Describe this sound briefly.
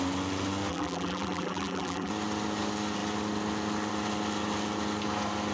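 Tractor engine running steadily at working speed, driving a fodder chopper that cuts green stalks and blows the chopped fodder out of its spout.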